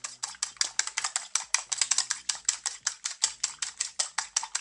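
Eggs being beaten by hand in a white ceramic bowl: the utensil strikes the bowl in a fast, even run of clicks, about eight a second.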